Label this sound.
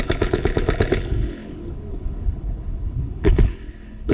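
airsoft gun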